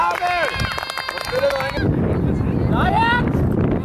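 Several high-pitched voices shouting and cheering at once around a shot on goal in a youth football match. About halfway through they cut off abruptly and give way to wind rumbling on the microphone, with one short rising shout near the end.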